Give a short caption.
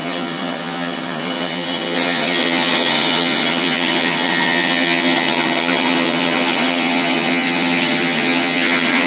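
Street traffic: a steady rush of passing vehicles and engines.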